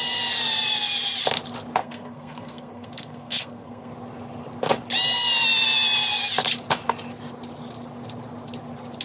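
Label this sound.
electric screwdriver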